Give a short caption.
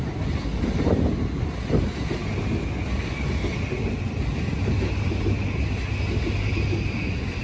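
E235-1000 series electric commuter train pulling out along the platform.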